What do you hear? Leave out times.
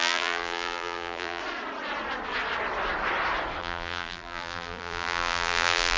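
Gas turbine of a CARF Models Mephisto RC sport jet in flight.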